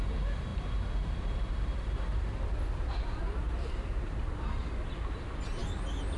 frueher morgen, verkehr und passanten am bahnübergang, einfahrt der bahn, schliessen der schranke, vorbeifahrt bahn, öffnen der schranke, abfliessen des wartenden verkehrs, schulkinder
soundmap nrw - social ambiences - sound in public spaces - in & outdoor nearfield recordings